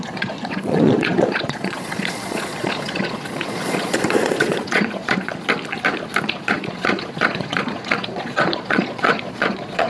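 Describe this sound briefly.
Golden retriever licking yogurt out of a small plastic cup.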